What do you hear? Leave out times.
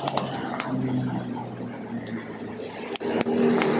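Light metallic clicks and taps from hand tools and transmission parts being handled.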